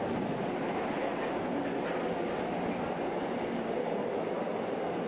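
Subway train moving through the station alongside the platform, a loud, steady noise of the train running on the rails.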